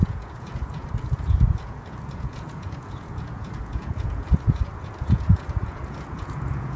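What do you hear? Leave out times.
A thin wooden stick stirring pH 4 calibration buffer powder into water in a clear plastic cup: faint light ticks of the stick against the cup over a steady low background noise.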